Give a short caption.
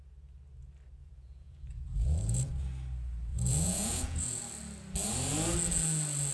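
1994 BMW E36's engine and dual-tip exhaust idling.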